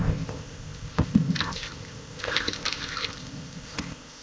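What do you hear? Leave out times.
Water splashing and sloshing beside a kayak as a redfish held on a fish grip is lowered into the water and released, kicking at the surface.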